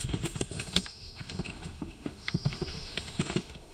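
Irregular knocks, taps and slaps on a fiberglass boat deck as a freshly caught shellcracker is handled and put away through a deck hatch. A steady high-pitched buzz runs behind them.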